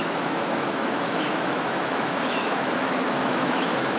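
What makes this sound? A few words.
bird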